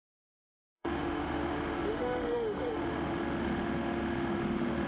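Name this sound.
truck engine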